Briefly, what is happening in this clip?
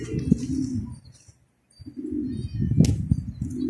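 Domestic pigeons cooing over a rough low rumble of noise on the phone's microphone.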